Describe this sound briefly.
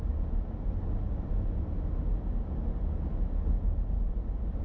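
Steady low road and engine rumble of a car driving, picked up by a dashboard camera inside the cabin.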